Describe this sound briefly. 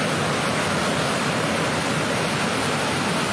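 Muddy floodwater rushing in a steady, loud torrent over and past a concrete weir during a flash flood.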